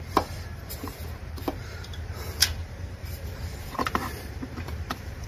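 Scattered light clicks and knocks, a handful at uneven intervals, as a motorcycle stereo amplifier and its wiring are handled and pushed into a tight tool compartment.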